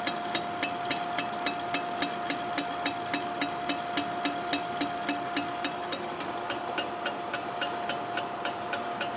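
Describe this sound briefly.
Single-insert fly cutter on a horizontal boring mill facing a cast-iron table.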